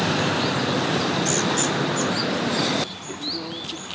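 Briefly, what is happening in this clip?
Short, high bird chirps repeating many times over a steady outdoor background noise.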